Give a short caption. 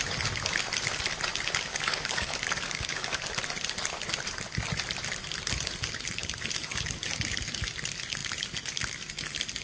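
A choir imitating a rainstorm with body percussion: a dense spatter of many finger snaps, claps and slaps, with occasional low thumps of feet on the floor.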